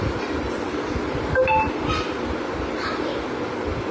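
A short, bright chime of a few clear ringing tones about one and a half seconds in, with a couple of fainter tinkles after it, over a steady low background hum.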